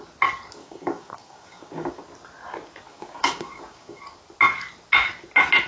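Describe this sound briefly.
Wooden spoon scraping and tapping against a ceramic platter, gathering up thick sweet potato soup. The strikes come a few at a time.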